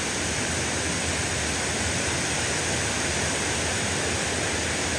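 Rushing water of a waterfall: a steady, even hiss without breaks.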